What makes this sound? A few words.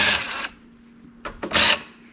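impact driver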